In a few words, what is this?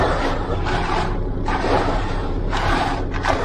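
concrete screeding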